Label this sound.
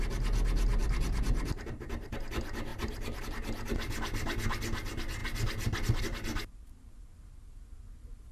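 file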